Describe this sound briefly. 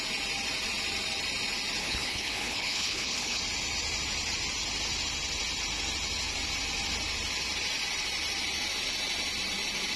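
Sawmill band saw running steadily: a continuous, even hiss with a faint hum underneath.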